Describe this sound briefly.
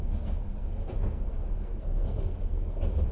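Interior running sound of the Akechi 10 diesel railcar: a steady low drone from its Nissan Diesel PE6HT03 engine under the floor, with wheel and rail noise and short, irregular clicks from the rail joints and track.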